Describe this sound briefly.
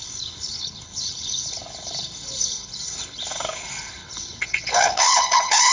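Crane calling.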